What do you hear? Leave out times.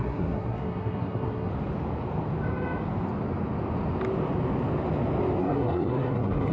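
Steady city road traffic heard from a moving bicycle: the constant rush of passing cars and trucks blended with wind noise on the microphone.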